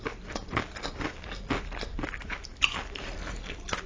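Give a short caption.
Close-miked eating: biting and chewing fried chicken lollipops and fried masala Maggi noodles. A steady run of short, sharp crunches and mouth clicks.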